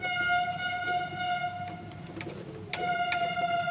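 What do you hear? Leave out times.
A loud, horn-like tone at one steady pitch, sounded as three long blasts with short gaps between them, over light clicks and scrapes of a fork and knife against a nonstick frying pan.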